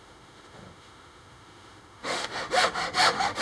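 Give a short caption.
Hacksaw cutting through a thick white plastic pipe.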